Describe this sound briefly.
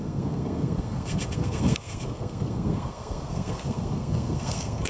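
Wind buffeting the microphone: a steady, gusty low rumble.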